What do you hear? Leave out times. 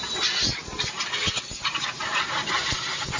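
Compressed-air blow gun hissing in short, repeated blasts as dust is blown off a car's engine bay.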